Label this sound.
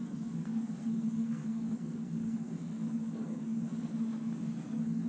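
hum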